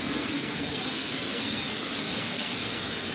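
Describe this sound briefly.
N gauge model train running on the layout: a steady hiss of motor and wheels on the track.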